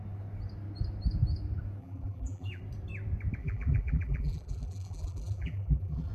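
A small bird chirping: a few short high notes, then a falling note and a quick run of chirps, about eight a second, around the middle, and another falling note near the end. A low hum and rumble sit beneath.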